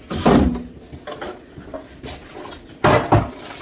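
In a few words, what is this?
bottles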